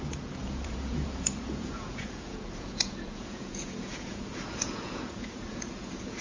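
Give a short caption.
Knitting needles ticking faintly and irregularly as a row of knit stitches is worked in cotton yarn, a dozen or so small clicks.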